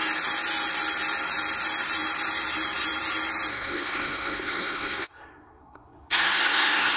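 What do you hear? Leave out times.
Angle grinder with a flap disc running free: a loud, steady hiss over a faint hum.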